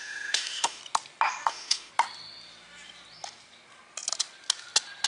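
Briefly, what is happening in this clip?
Wooden pestle pounding red chilies and garlic in a wooden mortar: runs of quick, sharp knocks with short pauses between.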